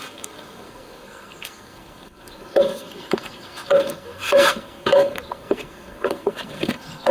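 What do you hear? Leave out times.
A metal mug and a wooden spoon knocking and scraping against a metal colander as cooked peach pulp is worked through it, a long run of sharp clinks, some of them ringing.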